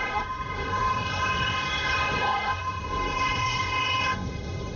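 A vehicle horn held in one long, unbroken honk that cuts off about four seconds in, from traffic stopped behind the cars blocking the road.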